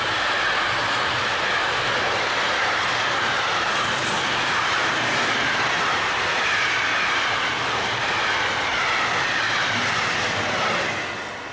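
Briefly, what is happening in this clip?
Container freight train hauled by a Siemens ES 64 F4 (Class 189) electric locomotive passing close by.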